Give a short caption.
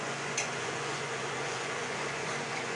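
Electric fan running steadily, a loud even whooshing noise with a faint hum in it that fills the room.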